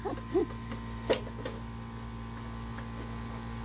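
A steady mechanical hum from a running motor, with a single sharp metallic click about a second in.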